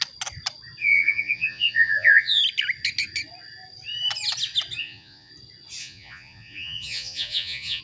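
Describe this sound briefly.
White-rumped shama singing: loud, varied phrases of clear whistles, sliding notes and fast chattering runs, broken by short pauses.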